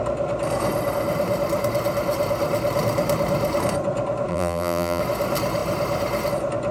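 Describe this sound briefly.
Milling machine spindle running with a steady whine as a drill bit cuts into a steel exhaust adapter plate, drilling out old studs.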